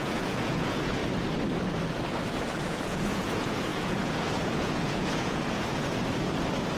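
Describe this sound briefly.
Rough surf and waves churning through an inlet, with wind buffeting the microphone and the outboard motors of passing boats running under the water noise.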